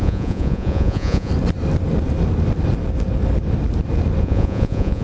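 Airbus A319-112's CFM56 jet engines and airframe heard from inside the cabin over the wing while the airliner taxis: a loud, steady low rumble with a constant hum.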